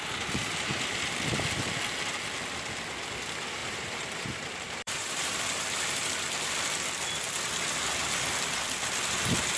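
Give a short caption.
Heavy rain pouring down, a steady dense hiss of rain on the ground and surfaces.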